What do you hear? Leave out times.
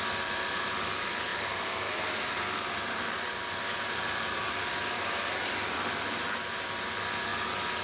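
Numatic Henry Hound cylinder vacuum cleaner running steadily with a steady whine, its Turbo Electric power head brushing across carpet to pick up dust and fluff.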